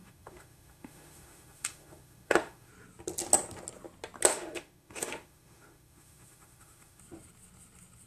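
A handful of short clicks and taps, spread from about one and a half to four and a half seconds in, as makeup products and brushes are picked up and set down on a table.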